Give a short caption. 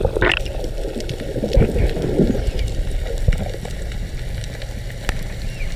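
Underwater ambience.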